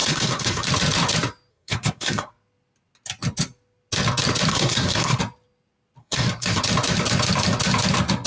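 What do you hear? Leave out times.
Brother Charger 11 manual portable typewriter being typed on.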